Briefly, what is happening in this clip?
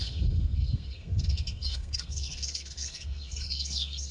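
Small birds chirping, short high calls coming thick and fast, over a steady low rumble.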